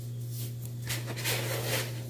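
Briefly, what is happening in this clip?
Hands kneading a sticky bread dough: a few soft rubbing, pressing strokes.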